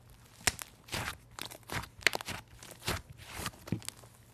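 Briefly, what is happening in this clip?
Hands kneading, poking and stretching a soft clay slime mixed with instant snow, making quick crackling pops and small tearing sounds.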